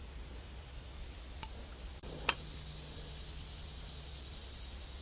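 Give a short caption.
Steady high-pitched chorus of insects such as crickets trilling.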